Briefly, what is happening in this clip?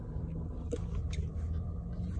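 Low steady rumble of a car heard from inside the cabin.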